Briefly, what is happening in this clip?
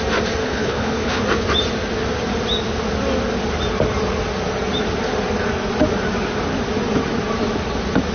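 Honeybees buzzing around a wooden hive box, a faint steady hum, with scattered light clicks and a few short high chirps.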